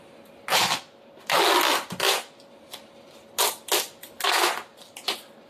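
Duct tape being peeled off a tin-can seed-log mold, in several short crackling pulls.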